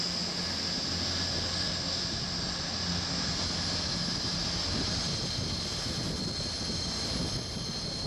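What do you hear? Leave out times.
Diesel passenger train passing through a station at speed, with a low engine note under a high, steady ringing from the wheels on the rails.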